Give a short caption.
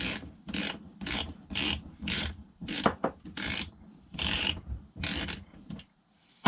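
Socket ratchet wrench clicking in repeated runs of quick back-and-forth strokes, with short pauses between runs, as bolts are worked loose.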